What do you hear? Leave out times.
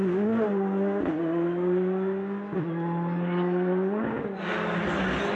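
Ford Fiesta R5 rally cars' turbocharged four-cylinder engines driven hard through tight corners, one car after another. Each engine revs up in steep climbs broken by sudden drops at gear changes and lifts.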